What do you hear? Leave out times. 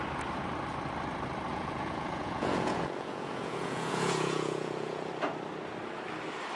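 Heavy truck's diesel engine running at a standstill, with passing road traffic swelling up and fading now and then. The sound changes abruptly a few times where the footage is cut.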